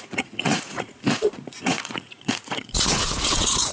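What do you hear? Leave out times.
A person chewing chicken feet: continuous crunching in rapid small clicks.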